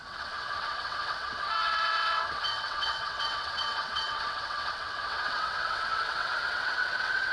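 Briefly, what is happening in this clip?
The onboard sound of an HO scale ALCO S4 diesel switcher, a Bachmann Sound Value model, playing through its small speaker.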